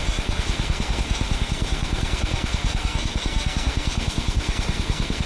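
A motor or engine running, with an even, rapid low pulse of about ten beats a second and a steady hiss above it.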